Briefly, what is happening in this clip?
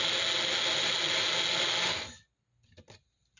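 Magic Bullet blender running steadily while blending frozen strawberries with yogurt and milk.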